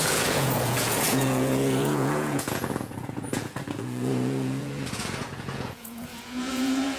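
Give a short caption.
Rally car engines revving hard through the gears at full throttle, with several cars in turn.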